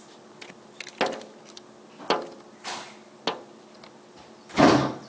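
A small bird pecking at window glass: about five sharp taps at uneven intervals, then a louder, longer knock about four and a half seconds in.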